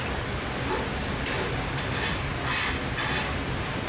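A few faint, light taps and clicks as a small plastic glue bottle, its cap and a brush are handled on a stone-topped workbench, over a steady background hum.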